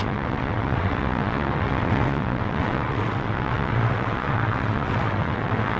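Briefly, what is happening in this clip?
Steady freeway traffic noise, with cars passing and the sound swelling and easing a little as they go by.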